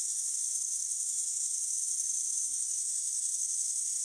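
Small DC motor of a little 3D-printed robot running steadily: an even, high whirring hiss with a faint low hum beneath it.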